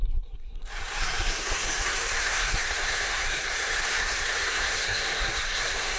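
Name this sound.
chainsaw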